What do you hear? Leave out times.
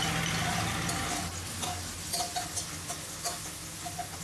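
Chopped garlic sizzling in hot oil in a metal wok, stirred with a metal spoon that scrapes and clinks against the pan.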